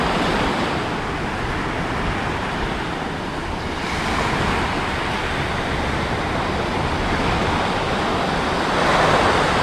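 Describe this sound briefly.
Small surf washing onto a sandy beach.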